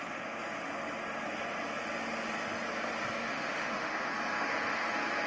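Mount Washington Cog Railway train climbing the grade, its diesel locomotive pushing a passenger coach: a steady rushing engine noise that grows slightly louder.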